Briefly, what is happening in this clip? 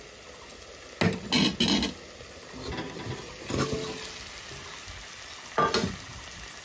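Metal cookware clinking and scraping: a spatula stirring food in a wok. The strikes come as scattered sharp clinks, with quieter stretches between them.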